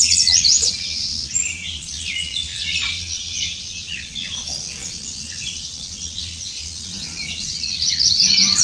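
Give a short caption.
Several songbirds singing.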